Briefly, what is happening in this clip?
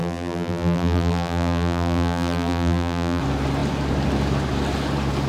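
Danube ferry's engine running steadily under a hiss of water and wind.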